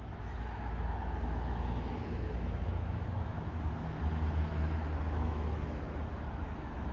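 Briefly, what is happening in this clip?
Road traffic.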